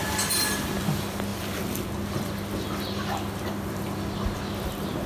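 A single short clink right at the start, then quiet room tone with a faint steady hum.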